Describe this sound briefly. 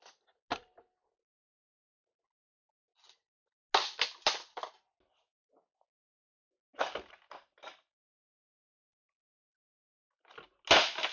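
Hard plastic heater and air-conditioning box knocking and scraping against the car's bodywork and fittings as it is worked loose and pulled out. The clatter comes in short bunches of sharp knocks, a small one early.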